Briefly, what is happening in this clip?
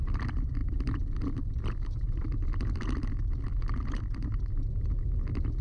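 Chevrolet Colorado ZR2 pickup driving on a gravel dirt road, heard from inside the cab: a steady low rumble with constant small crackles and rattles from the tyres on loose gravel.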